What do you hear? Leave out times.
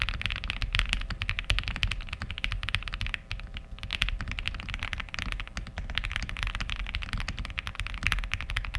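Steady typing on a mechanical keyboard with lubed 'Darling' frankenswitches: linear switches built from Gazzew Bobagum housings and Kailh Pro Burgundy stems, giving deep keystrokes with clear bottom-out clacks.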